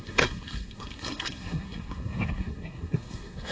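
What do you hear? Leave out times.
Wind buffeting the microphone as a steady low rumble, with a few short splashes and sloshes of water from wading and hand-digging in a flooded rice paddy.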